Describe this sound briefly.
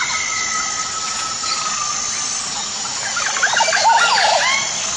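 Rainforest ambience: a steady, high-pitched insect drone in regular pulses, with birds trilling over and over.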